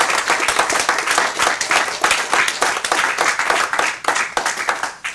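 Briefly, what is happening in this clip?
Audience applauding.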